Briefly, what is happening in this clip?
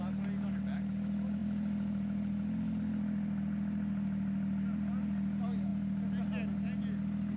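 Porsche 911 GT3 RS flat-six engine running steadily close by, holding one even pitch. Faint voices come through behind it late on.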